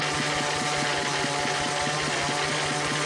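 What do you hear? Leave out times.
Log bandsaw mill running steadily between cuts, with a fast, even chugging from its drive under a constant hum.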